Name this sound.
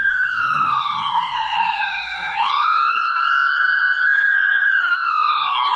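siren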